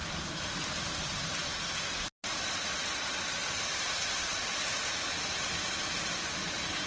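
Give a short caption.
Steady rain falling during a thunderstorm, with faint low rumbles of distant thunder now and then.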